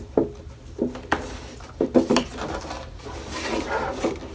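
Hands handling a clear plastic cutting plate and a foam-faced lace die on a roller die-cutting machine's metal bed: a series of light taps and knocks, with a brief rubbing slide a little after three and a half seconds in.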